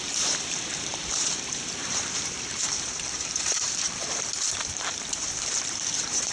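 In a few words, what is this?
stream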